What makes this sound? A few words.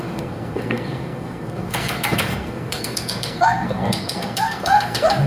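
puppy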